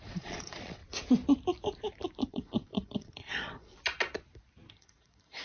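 A woman's voice in a quick string of short soft giggles, about five a second. About four seconds in come a few sharp smacking clicks.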